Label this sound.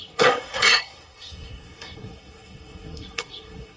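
welding electrode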